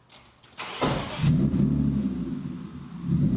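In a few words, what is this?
car engine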